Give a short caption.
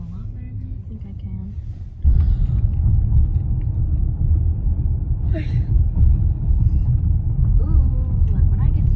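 Steady low road and engine rumble inside a moving car's cabin.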